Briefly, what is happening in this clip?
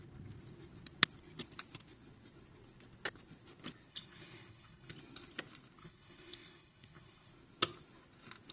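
Scattered light clicks and taps of metal tweezers and fingertips on a smartphone's frame and internal parts, as a board and its flex cable are pried free and lifted out. About a dozen separate clicks over a faint low background.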